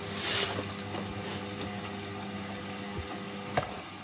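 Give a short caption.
Indesit front-loading washing machine running with water sounds under a steady low hum.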